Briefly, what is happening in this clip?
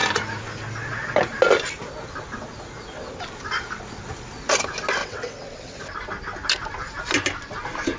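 Farmyard fowl clucking now and then, with a few clinks of metal utensils and dishes.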